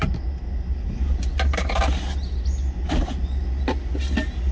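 Several sharp clicks and taps of stainless-steel lunch containers and their lids being handled, the loudest about three seconds in, over a steady low hum in the truck cab.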